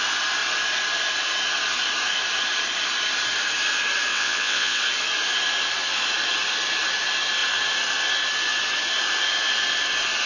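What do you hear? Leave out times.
Handheld heat gun blowing steadily, with a thin high fan whine over the rush of air.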